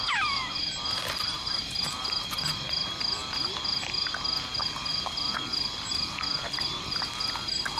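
Night chorus of frogs and insects: a steady high insect trill with an evenly pulsing one above it, and frogs giving short arched calls over and over, with scattered clicks. A falling whistle about half a second in.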